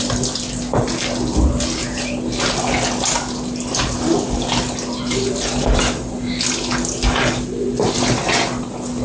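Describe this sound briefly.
Wooden spoon stirring wet pasta in a stainless steel pot, with a soft wet sloshing and a few sharp knocks of the spoon against the pot, over a faint steady hum.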